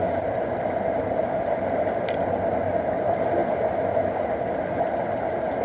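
Mountain river water rushing over boulders into a rock pool, a steady, even rush.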